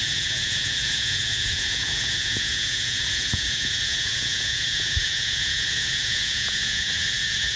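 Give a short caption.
A loud, steady chorus of insects, a continuous high-pitched drone that holds unchanged throughout.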